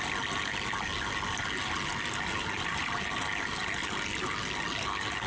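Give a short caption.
Water trickling steadily from the small spouts of a homemade tabletop fountain built from welded metal pipes made to look like bamboo, falling into the water-filled pipe cups and basin below.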